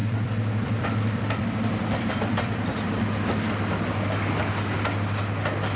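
Class 55 Deltic diesel locomotive's twin Napier Deltic two-stroke engines running with a steady low drone as it hauls its coaches away, with repeated clicks of the coach wheels over rail joints.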